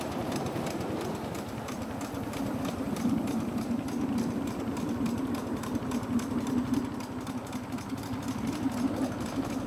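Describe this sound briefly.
A 7¼-inch gauge miniature steam locomotive running along the line, heard from just behind it.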